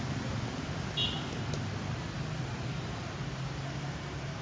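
Steady street traffic: a continuous rumble of passing engines on a busy road, with a brief high tone about a second in.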